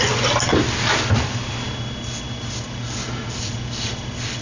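Closed-comb Pearl Hammer double-edge safety razor scraping through lathered stubble in short, faint strokes, about two to three a second from around two seconds in. A couple of light knocks come in the first second and a half.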